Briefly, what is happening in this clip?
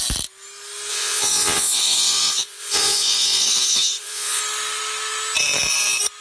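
Handheld rotary tool running with a steady whine, broken by a long series of short, harsh grinding bursts as its cutoff disc cuts slits into the edge of the cockpit opening in an aluminum bottle.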